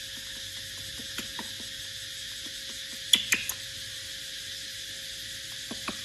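A few light clicks and taps of a plastic feeding bottle knocking against the metal bars of a wire cage: a sharp pair a little past the middle and a quick run of taps near the end, over a steady hiss and a faint hum.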